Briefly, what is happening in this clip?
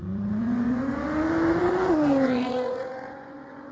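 Nissan GT-R R35's twin-turbo V6 with a titanium exhaust accelerating away.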